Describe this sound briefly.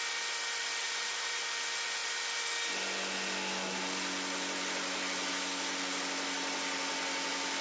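Router mounted in a wooden router table, running at high speed with a loud, steady motor whine.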